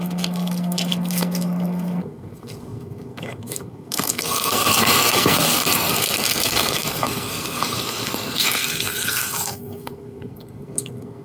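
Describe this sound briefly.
Kitchen food-preparation sounds.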